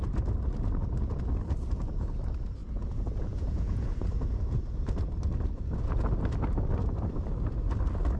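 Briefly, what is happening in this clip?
Gas camping stove burning under a lidded cook pot, a steady low roar mixed with storm wind on the tent, with a few sharp clicks and rustles along the way.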